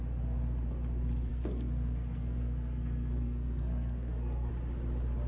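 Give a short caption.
Party fishing boat's engine running steadily, a constant low drone.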